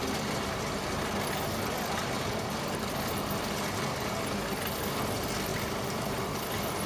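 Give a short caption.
Continuous biomass carbonization furnace for coconut shell running: a loud, steady machine drone with a low hum, unchanging and without knocks or pauses.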